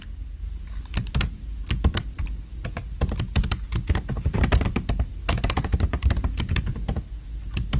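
Computer keyboard typing: quick, irregular key clicks in short runs with brief pauses between them, fairly quiet.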